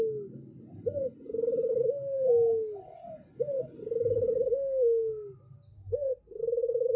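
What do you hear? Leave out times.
White red-eyed domestic Barbary dove (puter albino) cooing over and over.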